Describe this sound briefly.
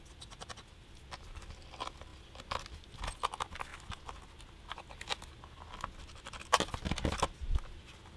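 Small screwdriver backing out tiny screws from a plastic e-reader back, with scattered light clicks and scrapes of metal on screw and plastic.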